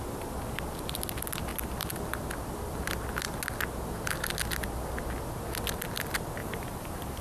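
A squirrel gnawing and cracking a peanut shell: a run of sharp, irregular crackles and snaps in clusters, stopping a little past five and a half seconds in.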